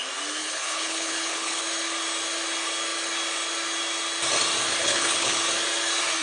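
Electric hand mixer running, its twin beaters whipping egg whites in a glass bowl. The motor spins up at the start and runs steadily, gets louder about two-thirds through, then winds down near the end.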